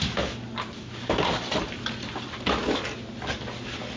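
Pistol boxes being lifted from a stack and set down on a glass counter: a few separate knocks and clatters, with one box handled as it is opened.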